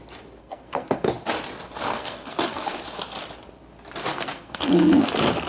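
Plastic bags crinkling and rustling in irregular handling as bagged vegetables are packed into a fridge's vegetable drawer. A short voice-like sound comes about four and a half seconds in.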